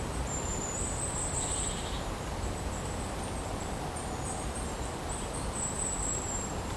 Dzierżążno, Polska - Autumn in the woods
Early autumn in the woods near the place where my family lives. Recorded during an sunday stroll. Recorded with Zoom H2n.
Dzierżążno, Poland, 12 October 2014